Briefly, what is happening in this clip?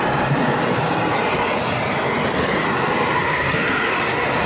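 Model train running along the track with the microphone riding on it: a steady rumble of wheels on the rails, with a motor whine that drifts up and down in pitch.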